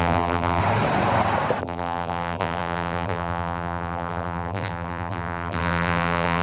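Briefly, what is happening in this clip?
1996 Polaris Sportsman 500 ATV's single-cylinder four-stroke engine running while the quad is ridden, its pitch rising and falling with the throttle.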